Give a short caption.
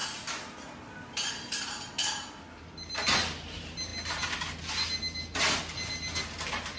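Repeated clinks and knocks of baking moulds and a metal sheet pan being handled.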